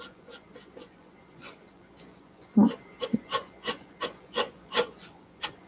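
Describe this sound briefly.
Graphite pencil shading on paper.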